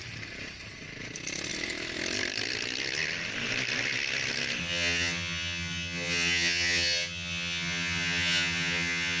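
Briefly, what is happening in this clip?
Motocross bike engine ridden hard on a dirt track, revving up and down repeatedly through the throttle and gear changes, heard from a helmet-mounted camera with wind noise over the microphone.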